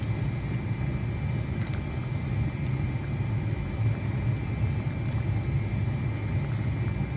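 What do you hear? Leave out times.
A steady low rumble, with a few faint light clicks of a wooden spoon against the steel pot as stew is stirred.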